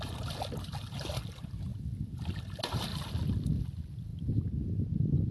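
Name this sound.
fish splashing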